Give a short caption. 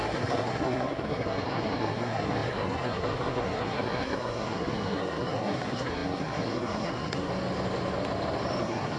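Caterpillar C13 ACERT diesel engine of a standing NABI 416.15 transit bus, idling steadily.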